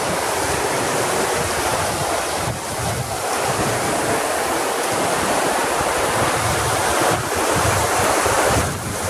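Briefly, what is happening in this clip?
Steady rushing of shallow river rapids, with wind buffeting the microphone in gusts.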